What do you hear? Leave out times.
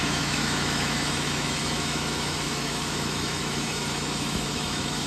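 Cook's board edger running on a test run of its new carbide-tipped saw blades, cutting the bark edges off a slab as it feeds through.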